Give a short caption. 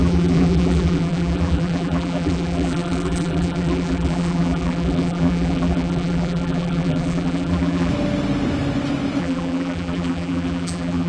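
Interior sound of a LiAZ 5292.67 city bus under way: the engine and drivetrain run with a steady low hum.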